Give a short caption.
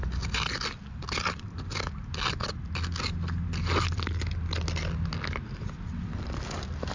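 A hand digging and scraping through creek-bed gravel, pebbles and small stones crunching and clacking against each other in quick, irregular strokes.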